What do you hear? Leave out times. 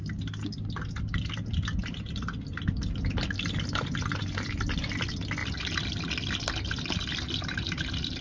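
Vegetable slices frying in hot oil in a shallow pan over a wood fire.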